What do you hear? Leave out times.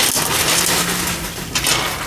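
Small steel screws clicking and rattling as they are handled, picked up and set down on a metal workbench: scattered sharp clicks.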